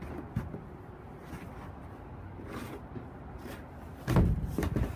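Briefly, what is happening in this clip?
Snow boot stamping hard on a pocket knife on a snow-covered deck.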